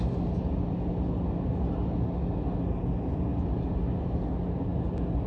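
Cabin noise inside an Airbus A320 on approach, heard beside the engine: a steady rumble of engine and airflow with a low hum underneath, starting abruptly just after the beginning.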